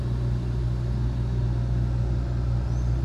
all the mornings of the ... - may 13 2013 mon